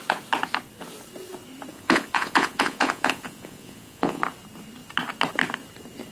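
Small plastic Littlest Pet Shop figurines tapped and hopped against a hardwood floor, making several quick runs of sharp clicks.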